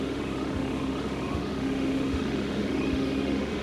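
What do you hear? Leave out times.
Kubota B2601 compact tractor's three-cylinder diesel engine running steadily as the tractor drives along, dragging a landscape rake set down at full weight through snow and ice on gravel.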